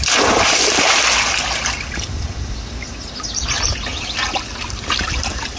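A child jumping feet-first with knees tucked into a swimming pool: a loud splash about a third of a second in, then water sloshing and lapping as he surfaces.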